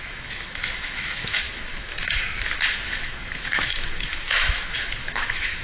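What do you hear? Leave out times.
A cardboard parts box being cut open with a utility knife and its lid worked loose.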